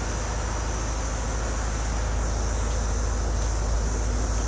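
Insects chirring steadily, over a low steady hum.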